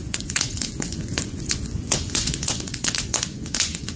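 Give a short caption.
Wood campfire of burning pallet boards crackling, with irregular sharp pops over a steady low rush from the flames.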